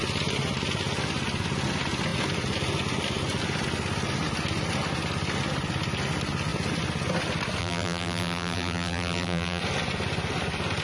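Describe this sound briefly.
Spice grinding mill driven by its 6.5 hp engine, running steadily at a constant speed as it grinds galangal, with a few small knocks from the mill.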